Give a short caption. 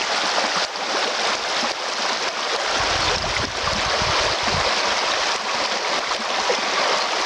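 Shallow rocky stream flowing fast over stones: a steady rushing and babbling of water.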